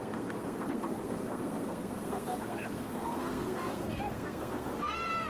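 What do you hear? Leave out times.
Steady rushing noise, with several short high-pitched calls that glide up and down.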